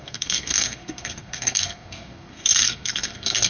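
Plastic puzzle cube being twisted and tilted in the hands, its pieces clicking and the loose balls inside rattling, in about four short bursts.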